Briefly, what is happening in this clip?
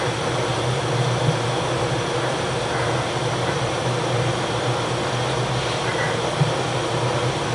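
Steady machinery noise of a Knox-class frigate's steam propulsion plant heard in engineering main control: a constant hum under an even rushing hiss.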